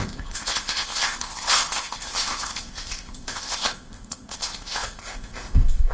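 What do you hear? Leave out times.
Packaging of an Upper Deck Black Diamond hockey card box being opened: a string of short crinkles and tearing rustles as the card pack's wrapper is pulled open.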